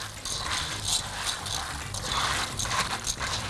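Small dry cut macaroni being stirred with a silicone spatula in a pot as it fries in a little oil to brown: a continuous, irregular rattling and scraping of the pasta pieces against the pot.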